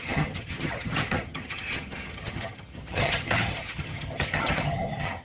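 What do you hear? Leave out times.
Bull terrier moving about in a wicker dog basket and mouthing a tennis ball.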